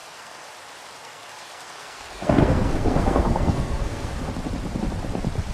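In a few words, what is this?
thunderstorm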